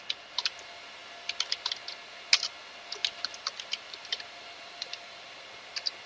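Computer keyboard keys being typed in quick, irregular runs of light clicks, thinning to a few single keystrokes in the last few seconds.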